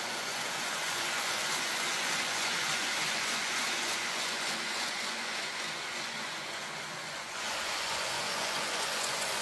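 O gauge three-rail model train running: a steady rushing rumble of wheels rolling over the track as a postwar New York Central 'Growler' locomotive pulls MTH RailKing New York Central passenger cars around the layout. The sound dips briefly near the end, then carries on.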